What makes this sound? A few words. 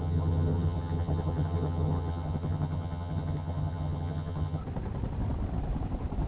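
wind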